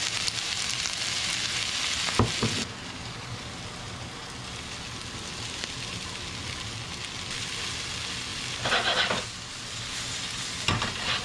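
Diced onion, red bell pepper and celery sizzling in olive oil in a hot frying pan as they sweat. The sizzle drops to a softer hiss about two and a half seconds in, just after a sharp knock. Near the end a spatula scrapes and stirs the vegetables in the pan.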